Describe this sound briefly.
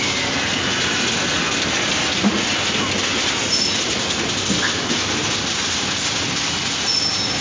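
Husky injection moulding machine making plastic preforms, running with a steady noisy machine hum and hiss.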